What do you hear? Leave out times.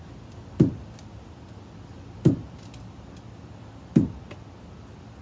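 Lacrosse wall-ball drill.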